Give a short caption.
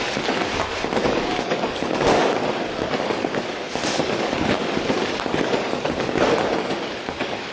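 Many New Year's fireworks going off at once: a dense run of bangs and crackles.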